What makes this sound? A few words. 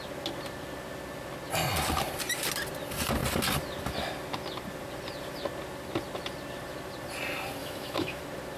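wire handling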